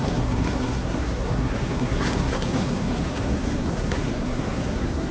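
Steady rush of water flowing through a concrete irrigation canal below a sluice, churning white where it runs fast.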